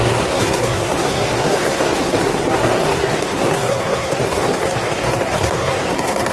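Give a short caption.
HO scale model train running on its track, with a steady motor whir and wheel noise on the rails.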